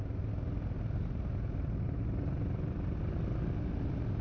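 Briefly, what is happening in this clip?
Peugeot Metropolis three-wheeled scooter riding at road speed: its engine runs steadily under heavy wind rumble on the handlebar-mounted action camera's microphone.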